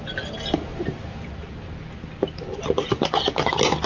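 A thin disposable plastic water bottle held upside down and emptied into a sports bottle: quiet at first, then from about three seconds in a quick run of crackles and clicks as the plastic crinkles while the water glugs out.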